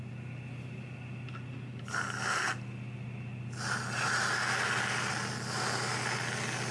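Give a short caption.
Aerosol can of whipped cream spraying onto a drink.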